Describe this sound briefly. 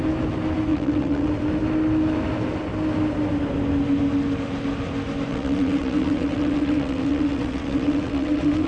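Motors and propellers of a 9-inch FPV quadcopter, heard from a GoPro on board.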